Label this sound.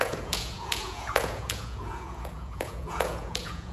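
jump rope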